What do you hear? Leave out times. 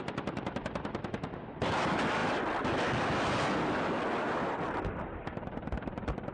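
Rapid-fire shots from the AH-1Z Viper's 20 mm three-barrel cannon.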